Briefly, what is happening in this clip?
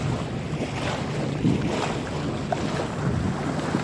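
Bow wave of a sailboat hissing and splashing along the hull, surging in repeated splashes, with wind buffeting the microphone.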